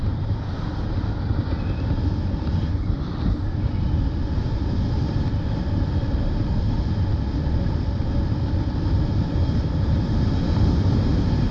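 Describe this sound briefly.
Wind rushing over the microphone and the hiss of sliding fast over groomed snow on a downhill run.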